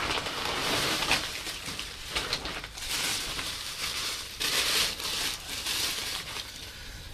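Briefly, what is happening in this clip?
Packaging crinkling and rustling as a football shirt is pulled out of it by hand.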